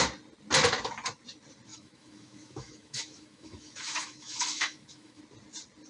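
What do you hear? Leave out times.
Plastic rear cover of a Kyocera M5526 colour laser MFP being unlatched and opened.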